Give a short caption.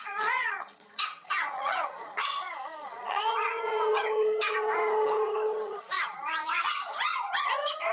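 Chihuahuas 'singing': small dogs howling together in wavering, yipping howls, broken now and then by a long steady held note.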